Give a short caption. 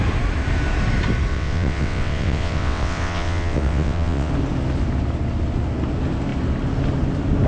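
A vehicle driving along with a steady engine drone and road rumble.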